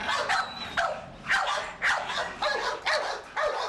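Pit bulls barking in quick, repeated barks, about three a second.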